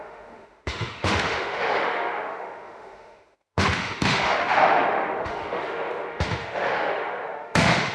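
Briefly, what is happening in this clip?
Shotguns firing at clay targets from several stands: dozens of shots in quick succession, some in pairs close together, each trailing off in a long echo.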